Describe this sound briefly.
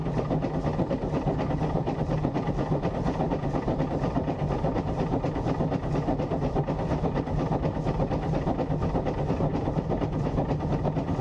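1904 SECR H class steam tank locomotive No. 263 running steadily along the line.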